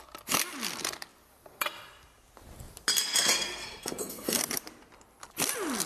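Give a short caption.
Impact wrench in four short bursts, undoing a pulley bolt at the front of an engine.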